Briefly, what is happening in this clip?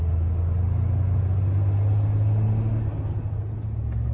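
Heavy truck's diesel engine heard from inside the cab, pulling under load. Its note climbs and drops back in steps as it changes gear.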